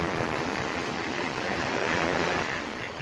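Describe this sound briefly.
Small lake waves breaking and washing steadily on a sandy shore, with wind rumbling on the microphone.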